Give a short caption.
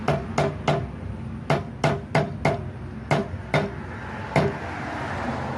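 Cleaver chopping a raw eel into pieces on a wooden chopping block: sharp knocks of the blade going through and into the wood.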